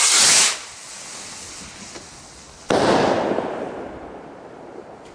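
A Ring Leader firework rocket hissing up on launch for about a second, then, about two seconds later, a single sharp bang as it bursts, with the report rolling away for a second or two and a few faint crackles after.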